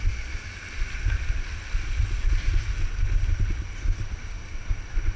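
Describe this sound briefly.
Wind buffeting the microphone of a bike-mounted GoPro as the bike rolls along, with a steady hiss from tyres running on the rain-soaked pavement.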